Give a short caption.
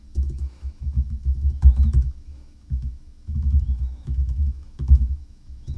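Typing on a computer keyboard: a quick, irregular run of keystrokes with pauses, plus a few mouse clicks.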